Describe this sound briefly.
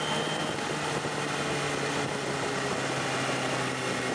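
Sport bike engine heard from the rider's seat, pulling hard through the gears.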